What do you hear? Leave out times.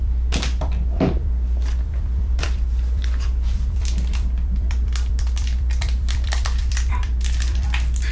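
2000 Bowman football card pack's foil wrapper crinkling and cards being handled.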